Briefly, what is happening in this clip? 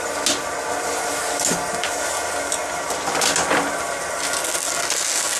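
Toilet flushing: water rushing and gurgling through the bowl and cistern, with faint steady tones under the noise and scattered splashes.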